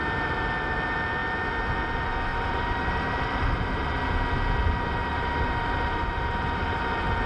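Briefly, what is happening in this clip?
Whine of the 2013 Brammo Empulse R's electric drive motor on the move.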